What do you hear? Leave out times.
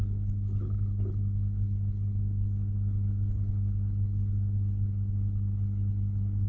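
Steady low electrical hum with evenly spaced overtones, unchanging throughout.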